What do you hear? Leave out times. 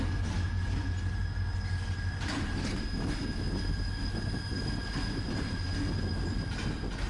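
Diesel locomotive and container freight train passing close by, the engine's steady low drone under a steady high-pitched whine.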